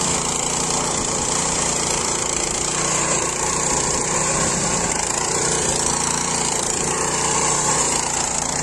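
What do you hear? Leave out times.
Walk-behind power tiller's engine running steadily under load as its rotary tines churn the soil between crop rows.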